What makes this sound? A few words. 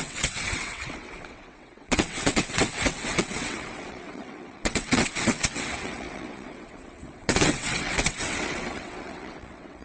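fireworks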